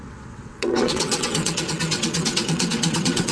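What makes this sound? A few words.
stand mixer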